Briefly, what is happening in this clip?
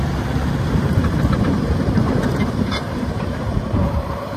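2018 Kubota KX080-4a excavator's diesel engine running under hydraulic load as the machine swings its upper structure round and works the boom, arm and bucket. A steady low drone.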